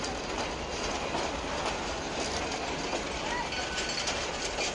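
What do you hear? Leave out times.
Bangladesh Railway diesel locomotive rolling slowly past at close range.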